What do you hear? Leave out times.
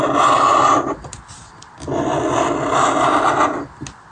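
Scratch-off lottery ticket being scraped, the coating rubbed off in strokes. It comes in three stretches with short pauses between them.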